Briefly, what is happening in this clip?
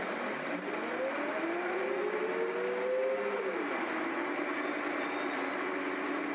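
Karosa B941 articulated city bus engine running as the bus drives, a steady rumble.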